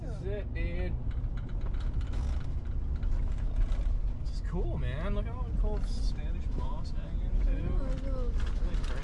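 Converted school bus driving, heard from inside the cab: a steady low engine and road rumble with the cab's fittings rattling and creaking.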